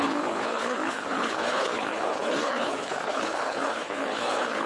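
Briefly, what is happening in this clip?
KTM 350 EXC-F dirt bike's single-cylinder four-stroke engine revving up and down as it is ridden hard over rough trail, with clattering knocks from the bike over bumps.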